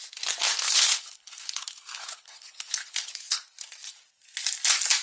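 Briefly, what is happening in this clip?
Paper and cardboard packaging being crushed.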